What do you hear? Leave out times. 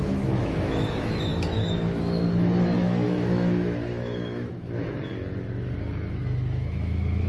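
Motor vehicle engines running close by, swelling and fading several times as they pass, with voices in the background.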